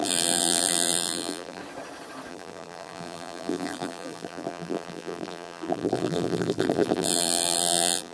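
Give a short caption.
A scuba diver breathing on an open-circuit regulator, heard underwater.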